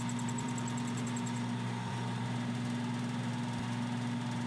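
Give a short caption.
Milling machine running with an end mill taking light cuts along the slot of a Stuart S50 steam engine casting.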